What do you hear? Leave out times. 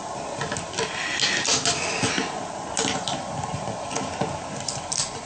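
Small plastic Lego pieces clicking and tapping as they are handled and pressed together on a minigun turret: scattered faint clicks.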